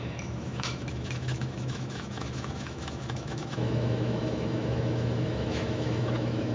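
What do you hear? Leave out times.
Metal spoon scraping and clinking against a ceramic cup and plastic bowl while scooping soft cornmeal dough.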